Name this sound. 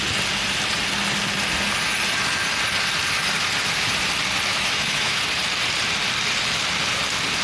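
model train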